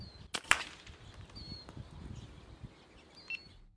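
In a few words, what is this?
air rifle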